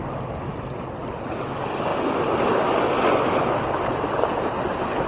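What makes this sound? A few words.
surf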